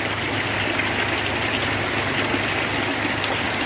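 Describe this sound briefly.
Heavy rain pouring onto shallow floodwater: a steady, even hiss of rain hitting water.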